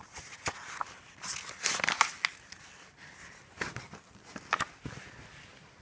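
Paper pages of a paperback picture book being turned and handled: crisp rustling and crinkling with small taps, in two clusters, one about half a second in and another around four seconds in.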